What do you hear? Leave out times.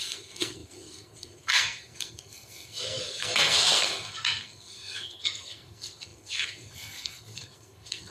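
A deck of playing cards being shuffled by hand: scattered soft rustles and taps of the cards at uneven intervals.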